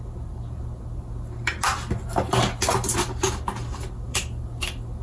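A steady low hum, then about two seconds in a run of around a dozen irregular sharp clicks and taps as small makeup items are handled and set down.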